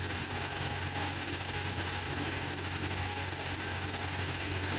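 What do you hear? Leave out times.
Homemade bandsaw sawmill running steadily, its motor giving a constant loud drone.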